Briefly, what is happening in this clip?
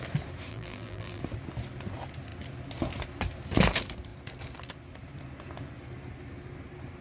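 Paper gift bags being handled and shifted: intermittent rustles and light knocks, a handful of times, over a steady low hum.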